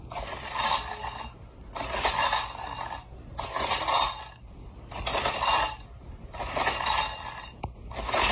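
Homemade LEGO pull starter (a shoestring cord wound on a LEGO axle, with a plastic centrifugal clutch) being yanked again and again, about every second and a half, each pull a short scraping rasp. The small LEGO pneumatic engine it is hooked to does not turn over: there is too little air pressure in the tank, and too much drag from its chains and large flywheel.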